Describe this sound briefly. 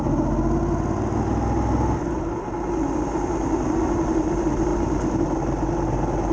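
Sport motorcycle engine running at low speed, heard from onboard.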